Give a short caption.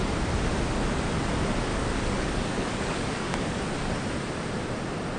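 Steady rushing noise of ocean surf washing onto the beach, with wind.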